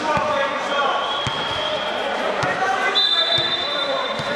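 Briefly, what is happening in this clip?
A basketball is dribbled and bounced on an indoor sports-court floor, with repeated knocks all through, over the players' voices calling out.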